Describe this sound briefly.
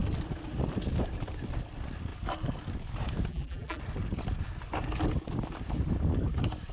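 Rocky Mountain Instinct full-suspension mountain bike descending rocky dirt singletrack: tyres rolling over dirt and stones, with frequent clicks and knocks of the bike rattling over rocks, under steady wind rumble on the microphone.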